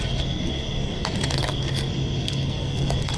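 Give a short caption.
A raccoon crunching dry kibble.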